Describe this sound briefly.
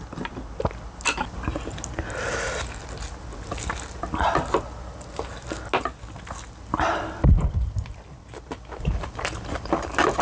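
Close-miked eating.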